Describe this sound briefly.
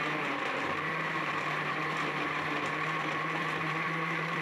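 Countertop electric blender running, grinding milk, cocoa and brownies into a shake.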